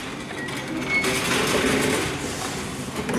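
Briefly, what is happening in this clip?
Wheeled serving cart carrying a meal tray rattling as it is pushed, with many small clicks and knocks and a few brief high squeaks.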